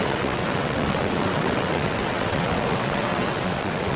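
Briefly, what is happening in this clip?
Sea surf breaking and washing over shore rocks.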